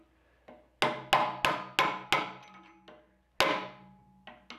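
Ball-peen hammer striking a steel chisel driven into a delaminated forge-welded billet held in a vise, splitting off its outer layers where the weld failed. It hits five times in quick succession, pauses, lands one hard blow, then a few lighter taps, and each strike leaves the steel ringing.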